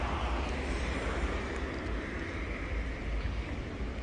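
Steady street traffic noise with a deep low rumble, cars passing on a busy multi-lane city road.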